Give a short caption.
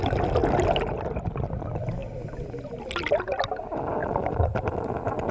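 Underwater gurgling and bubbling of a scuba diver's exhaled air streaming from the regulator, in irregular surges.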